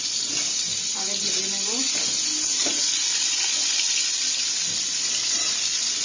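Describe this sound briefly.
Ridge gourd pieces dropped into hot oil in a steel wok.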